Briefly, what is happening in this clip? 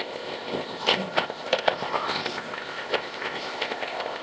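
Plarail toy train running along blue plastic track, heard close up from the camera on the train: a steady rattling with irregular sharp clicks from its wheels and track joints. Voices of people talking sound around it.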